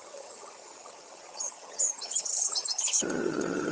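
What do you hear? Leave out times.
High-pitched chirping over a thin, steady high whine.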